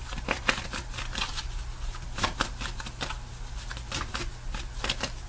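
A deck of tarot cards being shuffled in the hands: a run of quick, irregular card flicks and slaps, with a steady low hum underneath.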